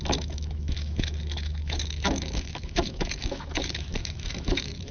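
Irregular clicks and light metallic jingling from a freshly landed bream being handled: the fish flapping in hand and the surface popper's treble hooks rattling.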